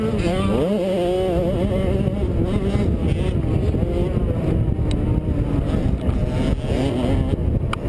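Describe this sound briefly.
Small youth motocross bike engine revving up and down hard through the whole stretch as the rider races over the dirt track, heard through a helmet-mounted camera with wind noise over it.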